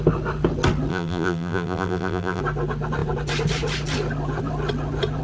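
Wire whisk scraping around a nonstick saucepan of thick sauce: a quick, steady scratching rhythm, with a sharper tap of the whisk against the pot just over half a second in.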